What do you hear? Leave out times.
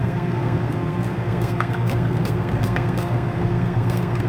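Green onion being sliced on a handheld mandoline.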